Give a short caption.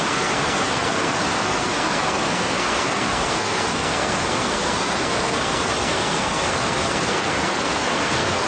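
A shallow mountain stream rushing steadily over rocks and riffles.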